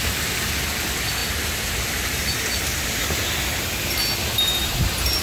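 Steady outdoor background hiss with a few faint, short high tinkling notes about four to five seconds in. Low rumbling on the microphone near the end.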